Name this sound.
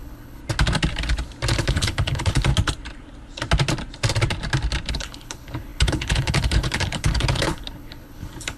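keyboard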